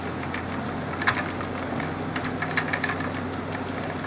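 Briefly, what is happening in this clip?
Wooden spinning wheel running while yarn is spun: faint, irregular ticks and clicks from the wheel's moving parts over a low steady hum.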